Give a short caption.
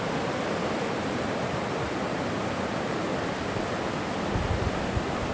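Mountain creek rushing over rocks: a steady, even rush of water.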